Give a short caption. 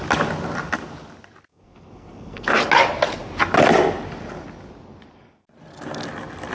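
Skateboard wheels rolling on asphalt, broken by sharp clacks of the deck and tail hitting the ground during freestyle tricks, in several short takes with abrupt cuts between them.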